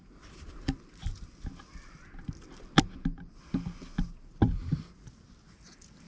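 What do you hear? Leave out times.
Shih Tzu dogs stirring and making short low noises among scattered knocks and thumps.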